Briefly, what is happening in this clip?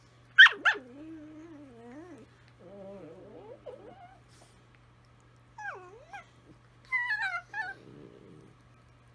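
Two Italian Greyhounds singing to each other: long wavering, gliding howls and whines passed back and forth in several phrases.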